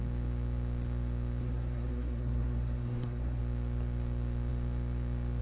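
Steady electrical mains hum, a constant low drone with a faint buzz of its overtones above it.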